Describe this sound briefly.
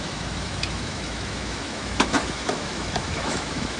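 Steady low rumble of a car engine idling under a hiss.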